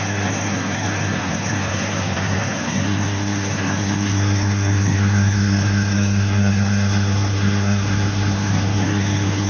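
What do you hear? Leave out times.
Atta chakki (stone flour mill) running and grinding, a loud steady machine hum.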